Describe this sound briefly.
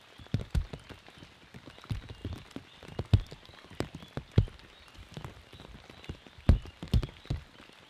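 Rain falling on a tent, with big drops hitting the fabric in loud, irregular strikes.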